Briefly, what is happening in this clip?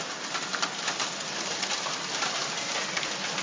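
Hail and heavy rain pelting a window and a concrete balcony ledge: a dense, steady clatter of countless small hits.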